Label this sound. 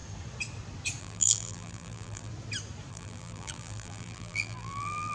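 monkey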